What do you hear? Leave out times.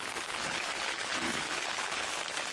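Steady rain falling on leaves and ground, an even hiss.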